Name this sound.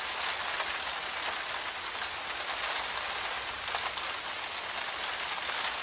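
rain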